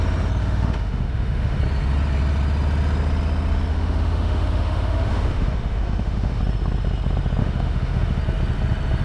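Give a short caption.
2019 Harley-Davidson Road King's Milwaukee-Eight V-twin running under way through Vance & Hines True Dual headers and 4.5-inch Titan mufflers, a steady deep exhaust note.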